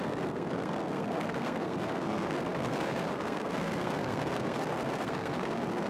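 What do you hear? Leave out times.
Loud, steady wind rush blowing across a microphone mounted outside a moving 4WD, with no change in level.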